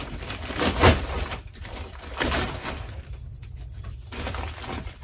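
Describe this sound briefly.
Plastic wrap crinkling and rustling in irregular bursts, with some tearing, as it is pulled and torn off a folded metal canopy frame.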